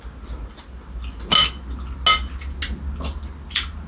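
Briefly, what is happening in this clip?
Metal chopsticks clicking against a porcelain bowl and food: a few single sharp clinks.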